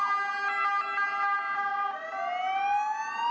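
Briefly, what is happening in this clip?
Several ambulance and emergency-car sirens sounding together as a convoy passes: overlapping two-tone sirens switching steadily between their notes.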